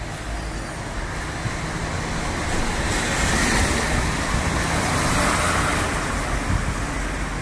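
Road traffic noise: a vehicle passing, its tyre and engine noise swelling to a peak around the middle and easing off near the end.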